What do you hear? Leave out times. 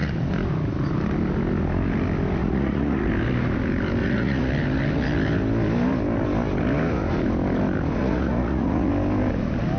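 250cc dirt bike engine running hard, its pitch rising and falling as the rider works the throttle through the course.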